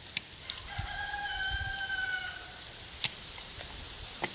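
A rooster crowing once, a single drawn-out call of under two seconds starting about half a second in. Sharp clicks come before and after it, the loudest about three seconds in.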